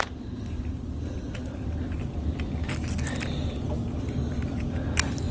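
Steady low hum with scattered small clicks and rattles. Toward the end these come from a hand gripping and pushing a small die-cast toy car across shag carpet.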